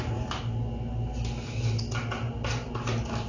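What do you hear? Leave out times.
Metal spoon scraping yogurt out of a small plastic cup into a bowl: scattered soft scrapes and clicks.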